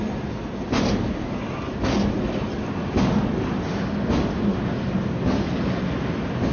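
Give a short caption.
Intermodal freight train of tank containers and semi-trailers on wagons rolling past close by: a steady rumble of the wheels on the rails.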